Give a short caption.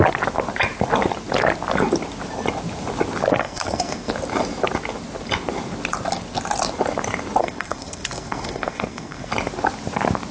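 Close-miked chewing and biting of sesame-covered kkulppang (glazed honey bread), with many small sticky crunches and clicks.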